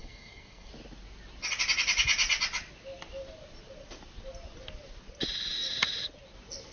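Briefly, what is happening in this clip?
Eurasian magpie chattering.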